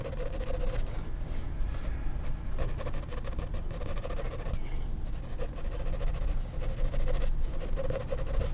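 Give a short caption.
Pencil scratching on drawing paper in quick shading and sketching strokes, picked up close by a microphone on the drawing hand's wrist.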